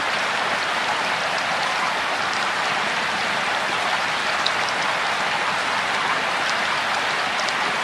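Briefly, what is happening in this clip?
Steady rain falling in a forest: an even, continuous hiss with scattered single drops ticking through it, a couple of them sharper than the rest.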